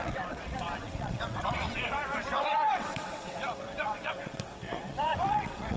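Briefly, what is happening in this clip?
Players calling and shouting across an outdoor soccer field, many short rising-and-falling shouts heard at a distance, with a couple of sharp knocks and some wind rumble.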